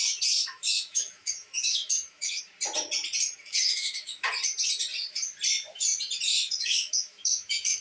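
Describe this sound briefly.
Several lovebirds chattering, with rapid, high-pitched chirps and squawks running on without pause.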